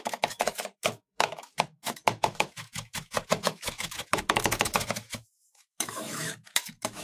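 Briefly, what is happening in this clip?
Metal spatulas chopping and tapping rapidly on a rolled-ice-cream cold plate, in quick runs of sharp strikes, breaking up Takis tortilla chips into the ice cream base.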